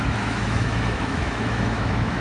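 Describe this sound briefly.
Caterpillar tracked excavator's diesel engine running steadily as its bucket works through a pile of wooden demolition debris, with a few sharp cracks and crunches of breaking wood.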